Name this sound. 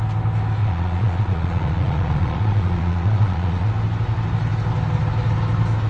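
diesel locomotive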